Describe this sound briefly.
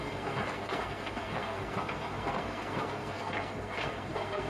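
Front-loading washing machine running, with a steady motor hum and irregular clicks and knocks from the turning drum.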